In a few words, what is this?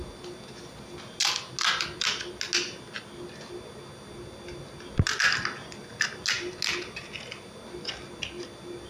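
puri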